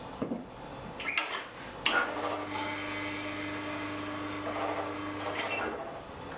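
Two short knocks, then a small electric motor runs steadily for about four seconds, a low hum with a faint high whine, and stops.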